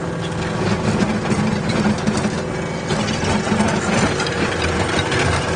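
Caterpillar skid steer with a Cat cold planer attachment running: a steady diesel engine note with a rough, rattling texture that grows louder from about half a second in until about four seconds in.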